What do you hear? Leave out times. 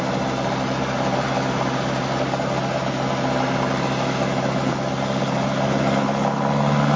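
Robinson R22 helicopter running on the ground, its piston engine and turning rotor making a steady hum.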